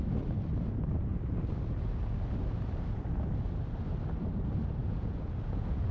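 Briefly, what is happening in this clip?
Steady wind noise buffeting the microphone of a GoPro on a moving car, over a low, even rumble from the drive.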